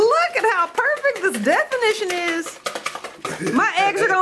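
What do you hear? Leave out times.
Wire whisk beating eggs in a ceramic bowl, a fast irregular clicking, under loud vocal exclamations that rise and fall in pitch.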